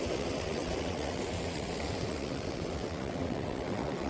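Steady rushing of river water pouring over a low concrete weir, with a low rumble under it.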